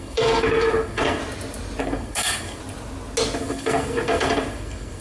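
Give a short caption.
Wire mesh skimmer and stainless steel bowl clinking against each other and the pan as boiled meat is scooped out of the water: about seven separate metallic clinks, each with a short ring.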